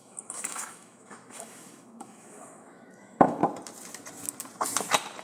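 Kitchen items handled on a counter: rustling, then one sharp knock about three seconds in as something is set down, followed by a few lighter clinks and clicks around a glass jug and a plastic juice bottle.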